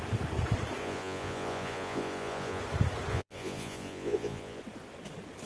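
Riverside ambience: a steady rush of flowing water that cuts off abruptly about halfway through. After the cut it is quieter, with a few soft, low bird notes.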